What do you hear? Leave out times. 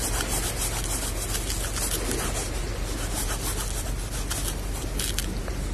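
A knife blade scraping and shaving a chunk of cork on a flat stone, in many short, quick scraping strokes.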